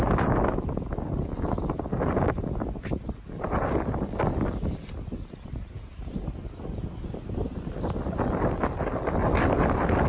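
Wind buffeting the microphone: a gusty low rumble that rises and falls in loudness.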